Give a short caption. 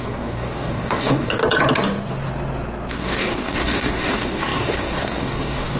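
Commercial dough mixer with a dough hook kneading pizza dough in a steel bowl: a steady motor hum, with scattered knocks and clinks.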